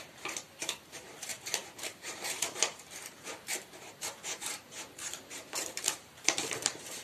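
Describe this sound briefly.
Scissors cutting paper in many short snips, irregularly spaced.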